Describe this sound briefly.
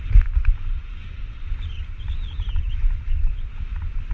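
Wind buffeting the microphone as a mountain bike rides the trail.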